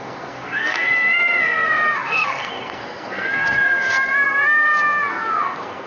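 Cats yowling at each other, the hostile drawn-out caterwauling of cats squaring off before a fight. Three long yowls: each swells up in pitch, holds, then slides down, the third starting near the end.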